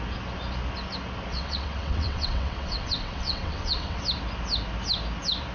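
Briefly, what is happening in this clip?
Baby Japanese bantam chicks peeping.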